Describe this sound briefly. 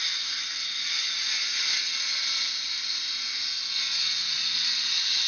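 Ryobi 18-volt cordless circular saw running and cutting through a wooden board.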